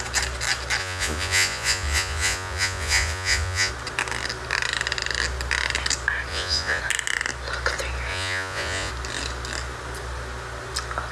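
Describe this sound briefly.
Close-up ASMR whispering with quick crisp clicks and scratchy sounds near the microphone, over a steady low hum.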